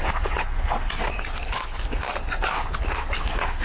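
Close-miked crunching and chewing of crispy deep-fried pork skin (crispy pata), a run of irregular sharp crackles over a steady low hum.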